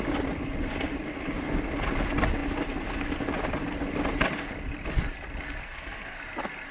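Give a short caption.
Mountain bike riding a dirt trail: tyres rolling over dirt and rocks with scattered clicks and rattles, wind rumbling on the back-mounted camera's microphone, and a steady hum.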